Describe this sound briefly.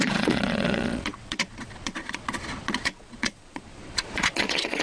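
Irregular plastic clicks and rattles from handling a Plarail toy train of the Tokyo Metro Tozai Line 15000 series while it is tried out after repair.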